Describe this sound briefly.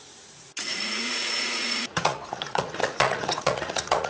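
Finger millet grains pour with a hiss into a glass bowl.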